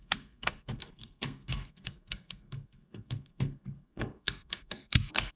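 Plastic LEGO Technic beams and pins clicking and snapping together as they are assembled by hand: a rapid, irregular run of sharp clicks.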